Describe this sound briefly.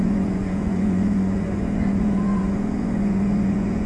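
E656 'Caimano' electric locomotive standing still.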